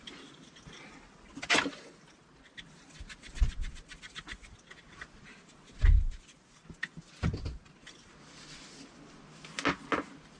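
Scattered clicks and knocks of objects being handled, with a few dull thumps; the loudest thump comes about six seconds in. No motor is running.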